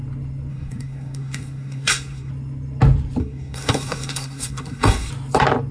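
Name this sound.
frozen blueberries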